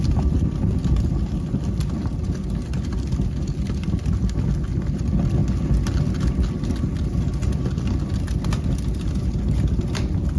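Paper bags burning in a fireplace: a steady low roar of flames that rises suddenly at the start, with scattered crackles and pops.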